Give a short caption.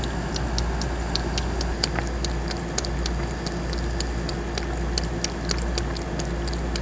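Cat eating wet food from a bowl.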